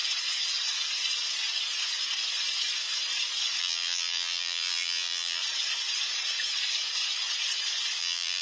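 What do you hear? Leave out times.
Garden pond water feature bubbling and splashing, a steady even hiss.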